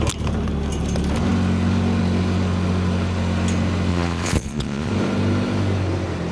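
Engine of a small off-road utility vehicle running steadily as it drives over a snowy trail. Its pitch shifts about a second in, and it is broken by a couple of short knocks.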